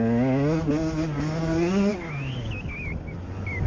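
Enduro motorcycle engine pulling under throttle, its pitch climbing slightly. About halfway through the throttle shuts off and a high wavering squeal is heard. The engine picks up again right at the end.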